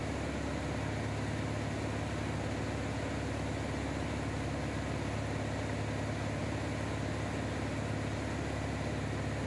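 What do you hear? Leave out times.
Van's RV-7A light aircraft in flight: the steady drone of its piston engine and propeller, unchanging throughout, over an even hiss of rushing air.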